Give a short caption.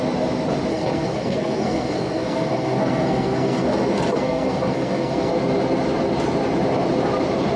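Steady running noise of a ScotRail electric passenger train heard from inside the carriage.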